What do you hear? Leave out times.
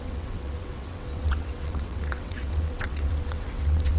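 Russian Blue cat eating wet cat food: scattered small wet clicks and smacks of chewing and licking, over a low rumble and a faint steady hum.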